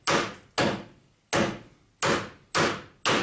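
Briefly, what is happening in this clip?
Hand hammer striking a wedged bolt in a truck camper's metal roof-lift bracket.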